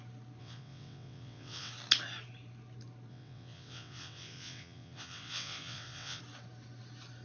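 Close-up eating sounds from a seafood boil meal: chewing and handling food, with one sharp click about two seconds in, over a steady low hum.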